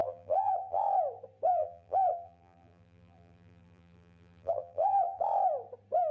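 Spotted dove cooing: two phrases about four and a half seconds apart, each a run of about five rising-and-falling coos lasting around two seconds.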